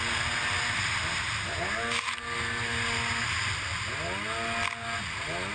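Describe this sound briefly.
Racing runabout jet ski's engine at high revs, heard from on board, its pitch dropping and climbing again several times as the throttle is eased and reopened through the turns, over a constant hiss of spray and wind.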